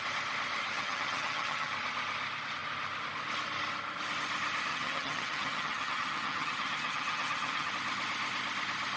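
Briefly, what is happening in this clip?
Freshly overhauled diesel engine of a fire pump running steadily and loudly during a test run.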